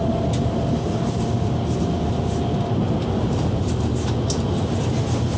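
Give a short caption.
Copenhagen S-tog electric commuter train heard from inside the carriage: a steady rumble of wheels on rail, with a few clicks.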